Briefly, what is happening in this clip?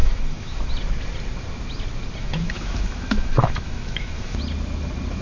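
Small birds chirping now and then, short high calls, with a few clicks and knocks from a plastic drinking bottle being handled and drunk from.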